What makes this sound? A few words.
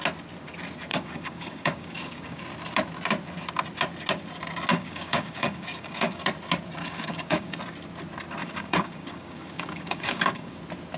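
panel clips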